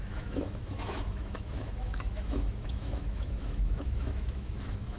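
Close-up chewing of dry baked clay: scattered sharp crunches and crackles, irregular and a second or so apart, over a low steady hum.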